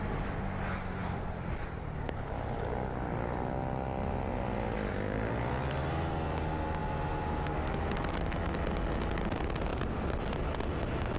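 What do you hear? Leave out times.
Kymco KRV 180 TCS scooter's single-cylinder engine running under way.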